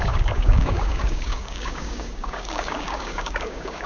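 Paddle strokes splashing in lake water beside a stand-up paddleboard. Wind rumbles on the microphone for the first couple of seconds, then dies away.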